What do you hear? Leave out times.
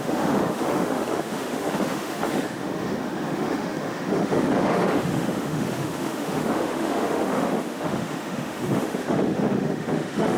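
A snowboard sliding and scraping over snow while riding downhill, with wind rushing over the microphone. The rush swells and eases unevenly.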